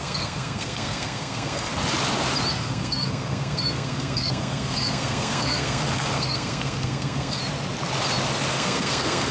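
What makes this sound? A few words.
lake waves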